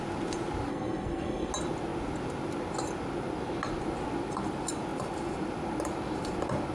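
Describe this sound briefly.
Light metallic clicks and clinks, about a dozen scattered through, as a Yamaha Banshee cylinder is handled and worked down over its piston and rings onto the studs, over a steady low hum.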